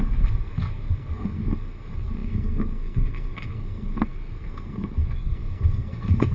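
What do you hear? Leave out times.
Water slapping and sloshing against a sportfishing boat's hull in irregular low thuds, with scattered sharp clicks and knocks.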